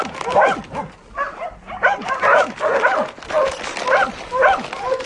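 Dogs barking and yapping in quick, short calls, with a brief lull between about a half and one and a half seconds in.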